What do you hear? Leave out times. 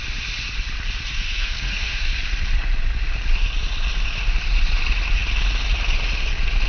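Wind buffeting the microphone of an action camera mounted outside a moving vehicle, a steady rush and low rumble with the road noise of driving on snow.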